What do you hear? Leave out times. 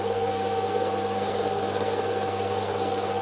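Film projector running: a steady, unchanging mechanical whir over a constant hum.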